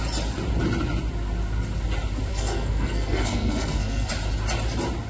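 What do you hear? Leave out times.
JCB backhoe loader's diesel engine running under load with a steady low rumble, over scattered knocks and clatter of demolition debris.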